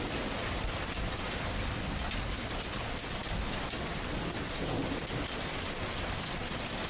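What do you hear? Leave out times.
Heavy rain falling steadily on leaves and surfaces, an even hiss.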